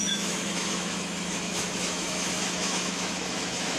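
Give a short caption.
Steady hum and hiss of an induction shaft-fitting machine's power cabinet running.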